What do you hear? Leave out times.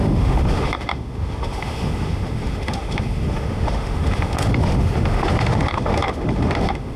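Wind buffeting the microphone and tyres rolling over a dirt trail as a Specialized Status 160 mountain bike rides downhill at speed, with sharp knocks and rattles from the bike over bumps.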